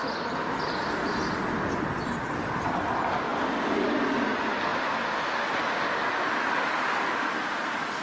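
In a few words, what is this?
traffic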